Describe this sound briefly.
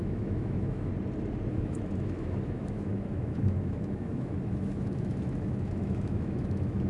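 Steady engine and road noise of a car driving along, heard from inside the cabin as a low, even hum.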